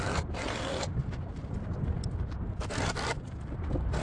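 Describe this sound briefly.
Several short scraping noises.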